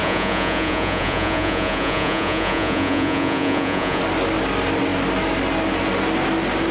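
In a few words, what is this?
ice resurfacer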